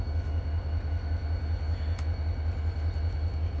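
Steady low rumble of a diesel freight train approaching in the distance, with a couple of faint clicks.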